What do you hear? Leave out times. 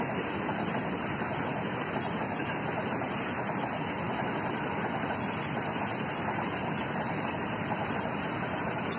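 Loaded BCN covered freight wagons of an Indian Railways freight train rolling past close by at speed: a steady, unbroken noise of wheels on rails.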